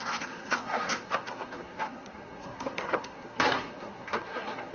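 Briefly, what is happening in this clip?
Irregular scraping, rubbing and clicking of fingers working a small part from a hood-strut kit through a hole in a car's fibrous hood insulation liner.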